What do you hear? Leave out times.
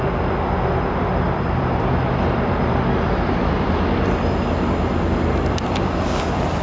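CN diesel freight locomotive approaching with its engine running, a steady low rumble with train noise.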